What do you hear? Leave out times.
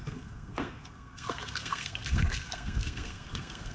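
Water dripping and splashing off a landing net as it is lifted out with a caught redfish and swung into a kayak.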